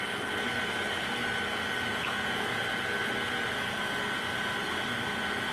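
KitchenAid Artisan stand mixer running steadily, its motor giving an even whir with a constant whine as it mixes cookie dough.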